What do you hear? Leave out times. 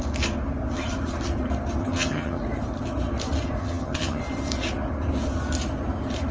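Plastic fine-tooth comb scratching through hair against the scalp in short, irregular strokes, lifting dry scalp flakes, over a low steady hum.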